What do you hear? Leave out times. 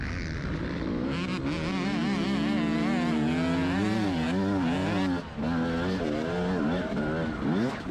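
TM Racing 250 motocross bike engine at racing effort, heard from onboard. Its pitch rises and falls again and again as the throttle is opened and closed through the track's turns and jumps.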